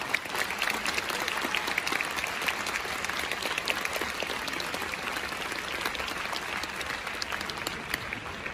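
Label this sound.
crowd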